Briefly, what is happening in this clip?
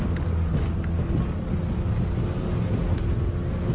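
Racing speedboat's engine running at speed, heard from on board with wind on the microphone and rushing water.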